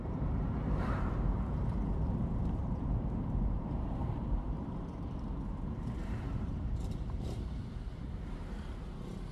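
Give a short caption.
Car driving on the road: a steady low rumble of engine and tyre noise.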